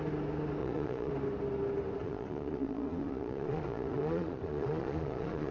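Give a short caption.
Classic Formula One race engines running in the pit lane, blipping the throttle over and over.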